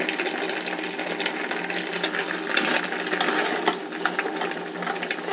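Water at a rolling boil in an aluminium kadai of whole tomatoes, a faint steady bubbling crackle. A metal spatula turns the tomatoes partway through, adding a few light ticks.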